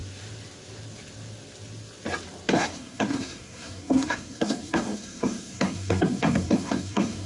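A spatula scraping and tapping against a granite-coated nonstick frying pan as scrambled egg is chopped and stirred: short strokes about two or three a second, starting about two seconds in and growing busier.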